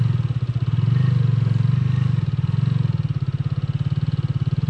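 Motorcycle engine pulling in second gear on a snow- and ice-covered road, its revs easing off and picking up again a couple of times as the rider works the throttle while the bike skids and struggles to climb.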